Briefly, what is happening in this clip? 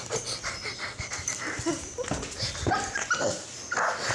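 A dog making short, high whimpering sounds a few times, amid knocks and rustles from the handheld camera.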